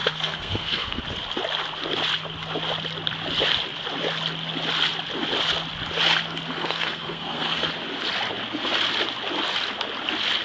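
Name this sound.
rain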